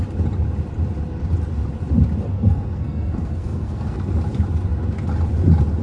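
Car driving slowly on a rough dirt track, heard from inside the cabin: a steady low rumble of engine and tyres, with a few louder jolts as it rides over bumps.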